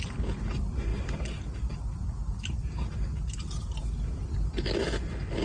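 Miss Vickie's kettle-cooked potato chips crunching as they are bitten and chewed, close to the mouth. There are a few sharp, separate crunches at first, then denser chewing from about four and a half seconds in.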